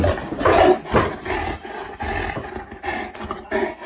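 A Boerboel growling, loudest in surges about a second in.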